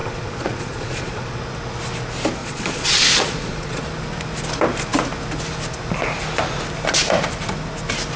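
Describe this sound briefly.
Handling noises in a car's engine bay.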